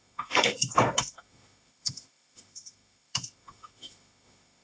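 A quick cluster of clicks and small knocks about half a second in, then a few faint single clicks.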